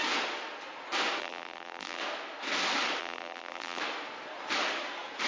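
Drums of a drum and bugle corps striking a slow, even beat of single strokes, a little faster than one a second, each one ringing out before the next. Bugles hold a last note just at the start.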